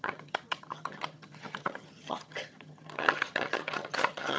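Clear plastic bag crinkling and crackling as it is handled with the fingers, growing busier and louder about three seconds in.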